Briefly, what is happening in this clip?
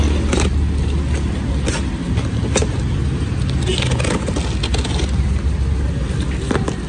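Box cutter slitting packing tape on a cardboard parcel: scattered scrapes and sharp clicks over a steady low rumble.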